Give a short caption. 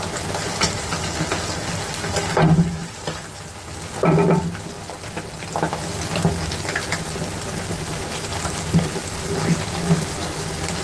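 Eggs frying in oil in a nonstick pan.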